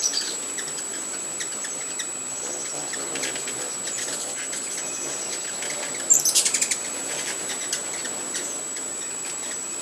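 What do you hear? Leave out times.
Ruby-throated hummingbirds chattering.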